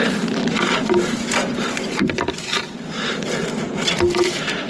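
Footsteps crunching and rustling through dry grass and brush on a hillside, with a few sharp snaps: one about a second in, a quick cluster a little after two seconds, and another a little after four seconds.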